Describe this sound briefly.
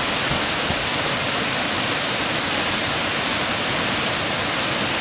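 Buttermilk Falls, a waterfall.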